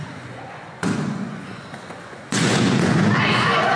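A volleyball struck by hand twice, about a second in and again louder about two and a half seconds in, each hit echoing around a large gym. Players' voices call out after the second hit.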